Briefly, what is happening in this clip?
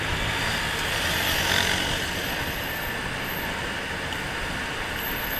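Honda scooter riding through city traffic: a steady rumble of its engine and wind.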